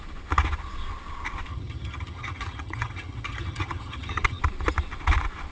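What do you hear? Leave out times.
Bike rolling slowly over stone paving and cobbles: irregular knocks and rattles over a low, pulsing rumble.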